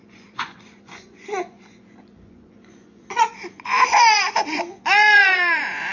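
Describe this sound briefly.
Baby girl crying in loud wails, each cry rising and falling in pitch, over a pacifier her twin has taken.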